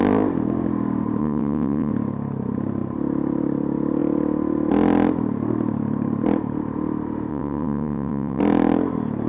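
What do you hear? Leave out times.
Dirt bike engine running under way, heard from the rider's seat.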